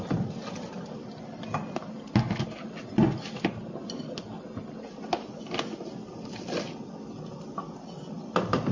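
Scattered clicks and knocks of a plastic container against a metal stew pot as pieces of meat are tipped into the stew, with two louder knocks about two and a half seconds in and a few more near the end.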